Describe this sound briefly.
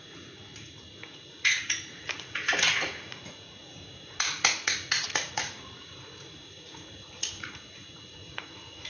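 Raw eggs being cracked open one after another: sharp taps and cracks of eggshell in small groups.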